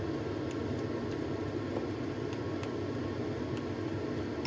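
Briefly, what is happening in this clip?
Steady mechanical hum, with a few light scattered clicks as ground fish paste is stirred in a bowl.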